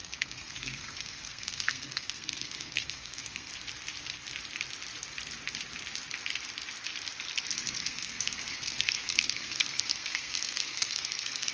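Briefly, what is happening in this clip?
Rain falling steadily on a wet street and trees, a dense hiss full of tiny drop ticks, as a good rain sets in.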